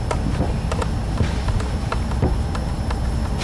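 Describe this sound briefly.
Irregular small clicks and taps as a FrSky Horus X10S transmitter's plastic case is handled and turned over during reassembly, with a steady low hum underneath.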